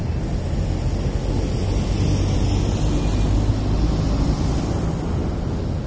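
Wind buffeting an open-air phone microphone: a steady rushing low rumble that swells slightly in the middle.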